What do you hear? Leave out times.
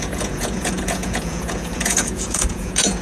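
Four-way cross lug wrench spinning loosened lug nuts off a car's wheel studs: light metallic clicks and rattles at irregular intervals as the wrench and nut knock.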